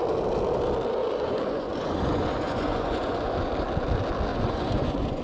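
Steady rumbling noise of running vehicles, like road traffic, that starts to fade near the end.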